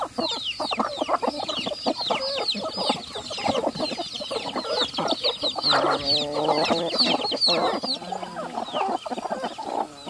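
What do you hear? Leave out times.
A flock of chickens feeding: hens clucking.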